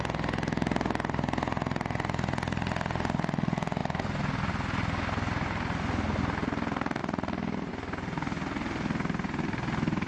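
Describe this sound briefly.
MV-22B Osprey tiltrotor landing.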